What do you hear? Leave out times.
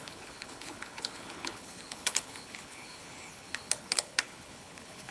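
Scattered light metallic clicks and clinks of a screwdriver on terminal screws and of small metal parts being handled, as the motor leads are disconnected from the forward/reverse switch's terminal block on a Bridgeport mill.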